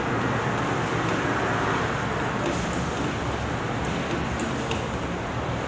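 Steady background rumble and hiss with a few faint clicks.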